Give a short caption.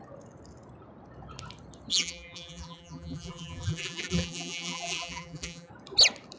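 House finches pecking and cracking seed in a plastic window feeder.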